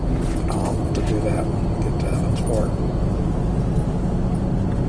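Car driving, its steady engine and road rumble heard from inside the cabin.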